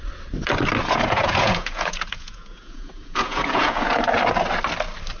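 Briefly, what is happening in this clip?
Shovel digging and scraping into dry, stony earth in irregular strokes, the blade grating through soil and knocking against small stones.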